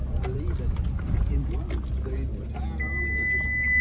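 Low, steady in-cabin rumble of a vehicle driving slowly over a rough grassy field track. A single steady high beep starts about three seconds in and lasts about a second.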